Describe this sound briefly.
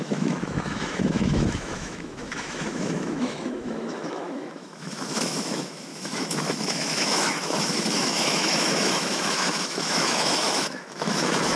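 Skis hissing and scraping through soft snow in a run of turns, the rush swelling and fading with each turn, with wind buffeting the microphone.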